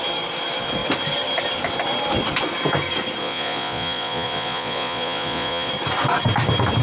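Scattered clicks and light knocks from hand work on a galvanized steel tubular wall frame, with a cluster of louder knocks near the end, over a faint steady high whine.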